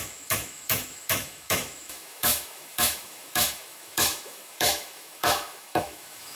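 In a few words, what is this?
wood chopping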